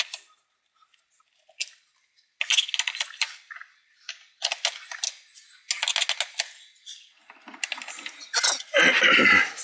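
Small metal clicks and clinks of a screwdriver turning out T20 Torx screws from a robotic mower's plastic top cover, coming in several short clusters, with a louder clatter near the end.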